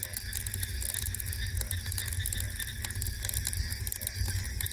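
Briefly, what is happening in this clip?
Wood fire crackling: a dense, steady run of small pops and snaps over a low rumble.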